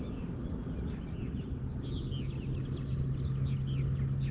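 Small birds chirping over a low rumble of wind, with a steady low hum from a bow-mounted electric trolling motor coming in about two seconds in.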